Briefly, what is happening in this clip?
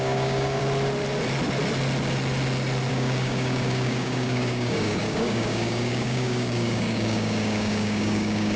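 Sport motorcycle engine heard from on board, running at mid revs under throttle with wind rushing past. Its pitch swells and drops several times as the rider rolls the throttle on and off and changes gear through the bends.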